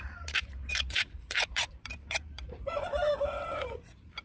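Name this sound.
rooster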